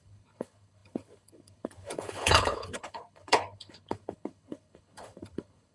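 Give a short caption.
Lineman's pliers and a bundle of electrical wires being worked: scattered sharp clicks and snips.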